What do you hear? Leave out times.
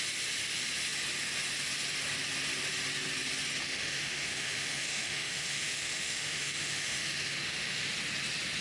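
Steady hiss of choppy canal water and wind, under a faint low hum of motorboat engines passing through the canal.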